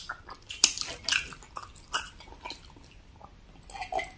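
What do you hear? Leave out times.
Close-miked chewing and wet mouth smacks of someone eating eba (cassava garri) with egusi soup by hand: irregular sharp clicks and squelches.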